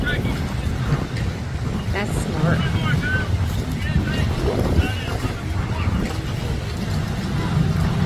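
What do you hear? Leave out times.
Boat engines running at low speed as boats idle and pull in at a dock, a steady low rumble, with wind on the microphone and faint distant voices.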